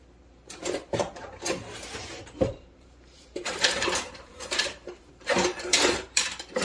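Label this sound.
kitchen utensils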